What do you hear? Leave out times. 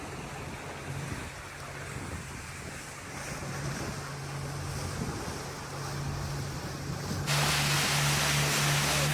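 Passenger speedboat running fast on a river: a steady engine drone under rushing water and spray from the wake, with wind buffeting the microphone.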